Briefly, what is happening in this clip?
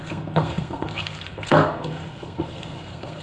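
Minced-mutton kebab mixture being kneaded by hand in a bowl.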